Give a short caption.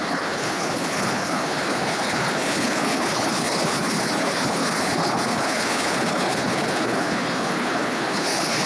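Small surf breaking and washing up a sandy beach.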